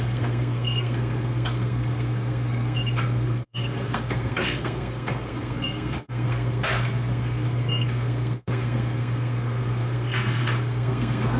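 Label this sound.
machine hum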